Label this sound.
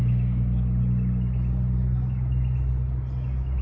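engine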